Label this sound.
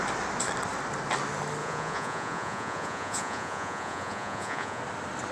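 traffic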